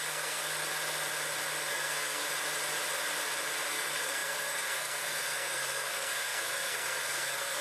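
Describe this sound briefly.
Kyosho Mini-Z F1's PN 50T electric motor, fitted with an SI4562DY MOSFET upgrade, running its wheels on a speed checker's rollers. A few short throttle bursts and brief beeps come first.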